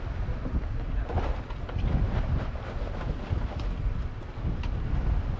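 Wind buffeting the microphone over the wash of the sea beside the boat, a steady rumbling noise, with a few light knocks about three and a half and four and a half seconds in.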